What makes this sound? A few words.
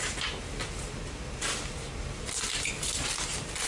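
trading cards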